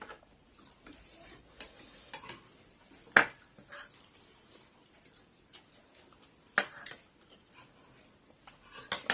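Eating noodle soup: soft slurping and mouth sounds, with sharp clinks of spoons and forks against the bowls. There is a loud clink about three and a half seconds in, another about six and a half seconds in, and two or three close together near the end.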